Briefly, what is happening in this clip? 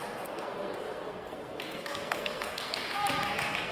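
Badminton rackets striking a shuttlecock in a doubles rally.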